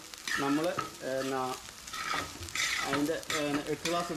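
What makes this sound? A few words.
spatula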